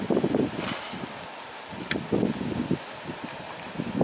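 Wind buffeting the microphone in irregular low gusts, strongest in the first second and again about halfway through.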